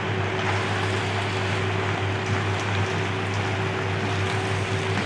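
Steady kitchen noise: an even hiss over a low hum and a faint steady tone, with light scraping as a wooden spatula stirs macaroni in a nonstick frying pan on the stove.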